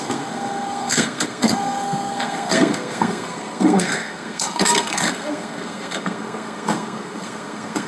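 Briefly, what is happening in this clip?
CD/DVD duplicator's robotic disc-loading arm and drives at work: repeated sharp clicks and knocks, short whirring motor strokes and brief steady whines as discs are picked up and moved between spindles and drive trays.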